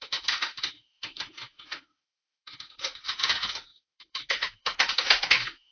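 Typing on a computer keyboard in four quick runs of keystrokes with short pauses between them.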